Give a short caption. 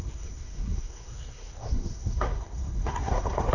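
A swarm of honeybees buzzing around an open hive as bees are shaken out of a wooden hive box into the hive body below. The buzz sits over a low rumble that rises and falls, with a few knocks from the box.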